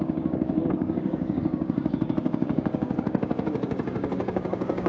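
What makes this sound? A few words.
helicopter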